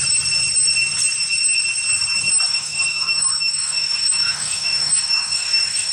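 Steady, high-pitched insect drone: one unbroken tone with overtones that holds its pitch throughout.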